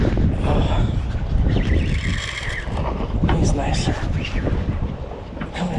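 Wind buffeting the microphone over a steady low rumble of boat and sea noise, with indistinct voices of people nearby.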